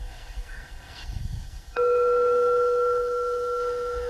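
A black singing bowl struck once with a wooden striker about two seconds in, then ringing on with a strong low tone and several fainter higher tones that slowly fade.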